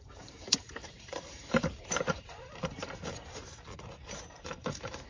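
Irregular clicks, taps and knocks of plastic and metal parts being handled as the front fuel filter cartridge is worked out of its housing.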